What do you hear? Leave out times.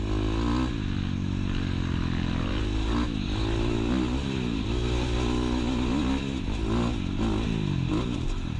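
Husqvarna dirt bike engine, heard from on the bike while it is ridden hard, revving up and down.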